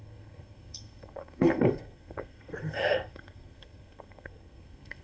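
Drinking from a soda bottle: quiet sipping, then two sharp knocks close together about one and a half seconds in, and a short breathy sound a second later.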